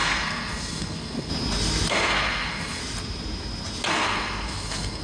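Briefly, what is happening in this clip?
Automatic top-labeling machine labeling flat cardboard carton blanks on a conveyor, working in a regular cycle.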